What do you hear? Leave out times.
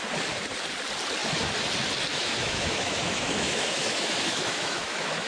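Sea water washing and sloshing against the rocks at the water's edge, with wind buffeting the microphone.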